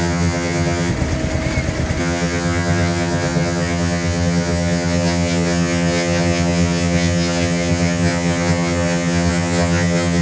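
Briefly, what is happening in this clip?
Vintage belt-driven threshing machine and straw baler running together: a steady low mechanical drone with fast continuous rattling and clatter.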